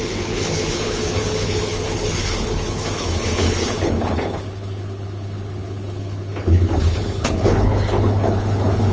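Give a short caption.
1987 Valmet-OTIS hydraulic elevator in motion.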